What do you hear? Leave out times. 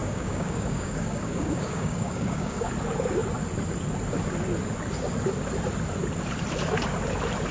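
Water sloshing and splashing in a shallow stream as legs wade through it, over a steady high-pitched insect drone.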